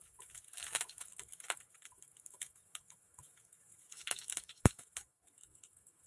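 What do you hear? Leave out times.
Eggplant slices sizzling and crackling in hot oil in a frying pan, with sharp clicks and taps as a utensil turns them.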